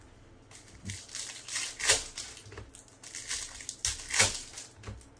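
Foil wrapper of a Topps Chrome baseball card pack crinkling and tearing as it is ripped open by hand, in several short crackles.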